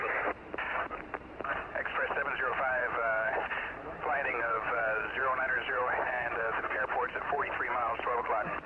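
Speech over an aircraft radio link: a recorded exchange between air traffic control and the crew, the voices thin and narrow like a telephone line.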